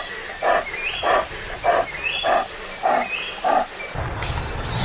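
A lioness calling in a fast, even series of short roars, about one every 0.6 s, which stops about four seconds in. A low steady noise then begins.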